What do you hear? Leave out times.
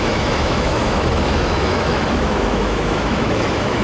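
A seventh-generation Hong Kong double-decker tram with a VVVF drive running along its street track, heard from on board: a steady rumble of wheels on rail and drive, mixed with road traffic.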